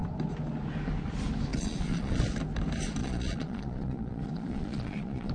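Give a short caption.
Ford Mustang GT's 5.0 V8 and road noise as a faint, steady low drone while the car is driving.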